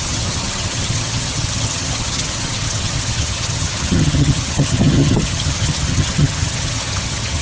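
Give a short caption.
Heavy rain pouring steadily, a dense even hiss of drops on pavement and grass.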